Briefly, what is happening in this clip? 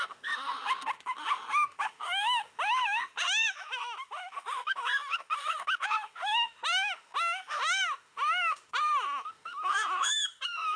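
Shih Tzu puppies whining and whimpering, a steady stream of short high-pitched cries that rise and fall, several at once.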